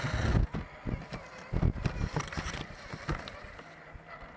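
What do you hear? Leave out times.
Electric motor and gear whine of an Axial Deadbolt 1/10 scale RC rock crawler, rising and falling with the throttle, heard close up from the truck's onboard camera. Its tyres rustle through grass and wood-chip mulch.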